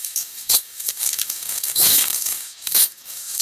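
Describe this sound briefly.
Hands working at a Porsche Macan transfer case fill hole: scattered sharp clicks and small metallic clinks from handling a fluid bottle and tools.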